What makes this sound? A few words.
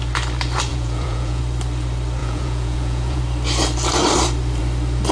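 noodle slurping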